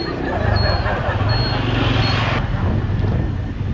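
Motorbike engine running with road and wind noise while riding: a steady low hum under a hiss that drops away suddenly about two-thirds of the way through.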